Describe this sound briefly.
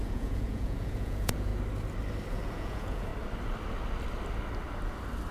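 Wind rumbling and buffeting on the microphone outdoors.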